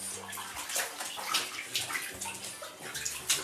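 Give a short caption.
Bathwater splashing and sloshing in a filled tub as a French bulldog paddles at it with its front paws, in many quick, sharp splashes.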